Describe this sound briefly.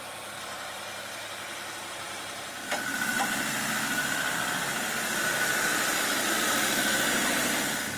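Four-wheel-drive engines running under load as a Nissan Patrol and a Land Rover Discovery 3 crawl through deep ruts on a dirt track.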